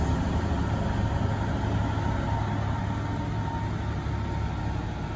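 NIR Class 201 locomotive's two-stroke V12 diesel engine working as it pushes its train away from the platform: a low steady rumble that fades gradually as the locomotive recedes.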